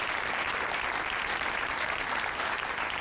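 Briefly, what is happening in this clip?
Concert audience applauding, with scattered cheers, as a tune ends.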